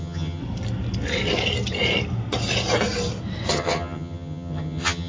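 Metal spatula stirring whole spices in hot oil in a metal kadai, scraping against the pan, with two sharp taps of metal on metal in the second half.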